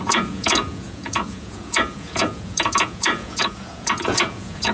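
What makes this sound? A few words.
hand tools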